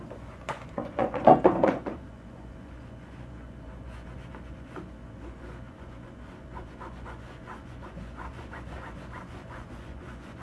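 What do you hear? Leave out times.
Clothes iron sliding and rubbing over a shirt collar on a small ironing board, pressing it to set liquid stitch fabric glue.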